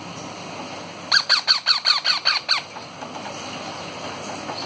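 Baby Indian ringneck parakeet giving a quick run of about nine harsh squawks, each dropping in pitch, starting about a second in and lasting about a second and a half.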